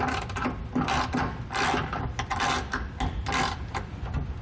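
Socket ratchet with an 11 mm deep-well socket clicking in short back-strokes, about five in a row, as a nut is run up and tightened on a bolt.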